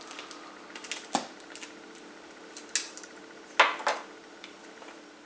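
Books being handled on a table: hardcover books set down and picked up, with scattered light taps and knocks, the sharpest about a second and a half, three and four seconds in, over a faint steady hum.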